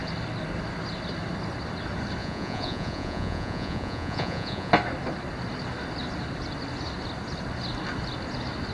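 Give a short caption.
Outdoor ambience.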